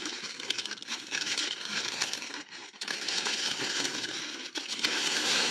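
A plastic packaging bag rustling and crinkling as it is handled and pulled open, an irregular noise with a few short pauses.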